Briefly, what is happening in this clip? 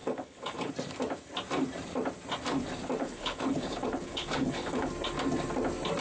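Open-crank marine steam engine of a canal steam boat running, an even, rapid mechanical clatter of rods and valve gear over steam hiss.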